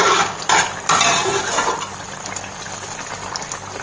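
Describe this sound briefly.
A spoon scraping and knocking against a metal cooking pot in a handful of short strokes, as fried spinach paste is added to chicken gravy. Under the strokes the gravy bubbles and sizzles steadily on the heat.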